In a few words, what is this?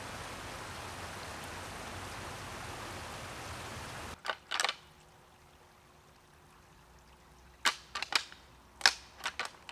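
creek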